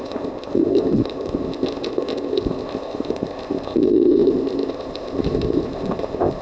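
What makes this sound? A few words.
water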